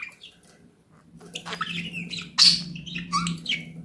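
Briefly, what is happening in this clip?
Budgerigar chatter.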